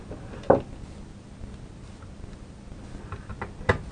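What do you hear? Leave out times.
Scattered clicks, taps and light knocks of circuit boards, cable connectors and a metal chassis being handled on a workbench.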